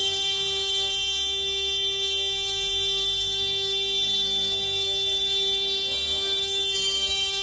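A car horn sounding one unbroken, steady note, as when a car's horn is stuck on or its alarm is going off, with faint voices beneath it.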